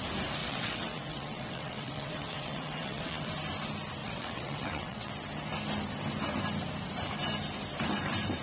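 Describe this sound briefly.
Backhoe's diesel engine running steadily under load while it tears into a house wall, with a few crashes and cracks of breaking timber and falling debris.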